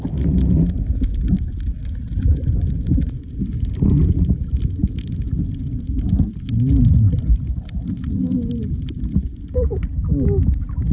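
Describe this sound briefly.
Muffled underwater sound from a snorkeling camera: low, steady water rushing, broken from time to time by short bubbling gurgles.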